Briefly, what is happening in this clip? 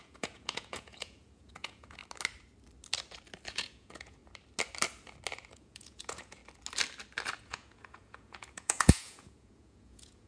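A clear plastic crayon case and its printed card insert being handled and opened: irregular crinkling and rustling with plastic clicks.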